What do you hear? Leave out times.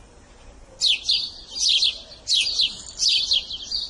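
House sparrow chirping.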